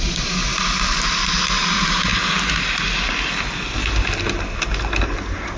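Minitrix N-scale BR 218 model diesel locomotive, which has no built-in sound, running quietly on its track: a soft hiss of motor and wheels, louder in the middle, with scattered light clicks.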